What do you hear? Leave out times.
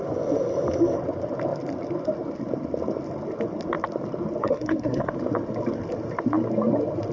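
Underwater sound of a scuba dive: bubbling and gurgling of a diver's exhaled air in the water.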